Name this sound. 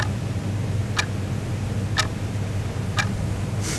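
clock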